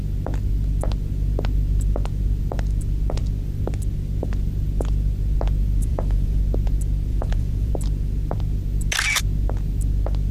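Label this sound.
footsteps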